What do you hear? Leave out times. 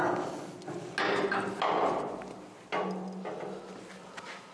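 Metal clanks and knocks from a welded steel tiller arm being fitted and handled on a boat's stern. The knocks are irregular and several of them ring briefly.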